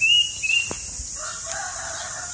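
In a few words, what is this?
songbird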